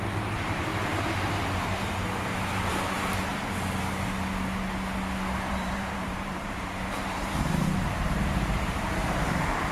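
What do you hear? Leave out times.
2009 Suzuki Burgman 650 scooter's parallel-twin engine idling steadily.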